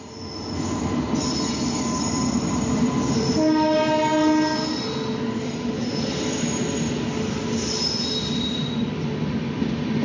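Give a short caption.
Indian Railways express passing close at speed, hauled by an electric locomotive.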